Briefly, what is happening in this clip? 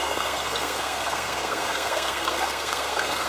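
A small forest stream running over rocks: a steady, even trickle and babble of water.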